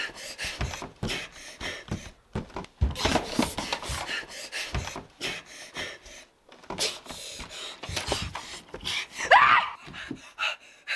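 A boy breathing hard and straining, in short irregular gasps, with a brief strained cry about nine and a half seconds in.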